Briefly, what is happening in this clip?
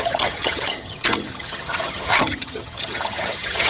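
Several sharp knocks and clacks of hard PVC pipes being handled and knocked together while a raft's cracked pipe end cap is repaired.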